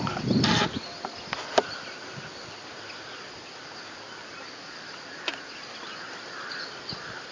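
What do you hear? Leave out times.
Outdoor ambience dominated by a steady, high-pitched insect drone, with scattered short bird chirps.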